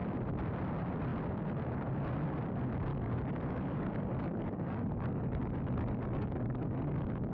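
Loud, steady wind noise on the microphone over the low hum of a moving vehicle.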